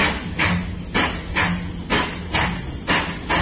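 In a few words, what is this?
vacuum pump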